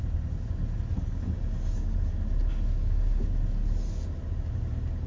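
Campervan being driven, heard from inside the cab: a steady low engine and road rumble, with two brief swells of hiss.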